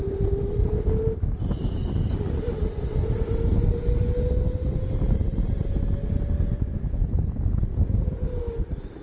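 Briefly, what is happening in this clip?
Electric go-kart motor whining from on board the kart, its pitch climbing with speed and dropping each time the driver lifts for a corner, over a steady low rumble of the kart rolling on the concrete.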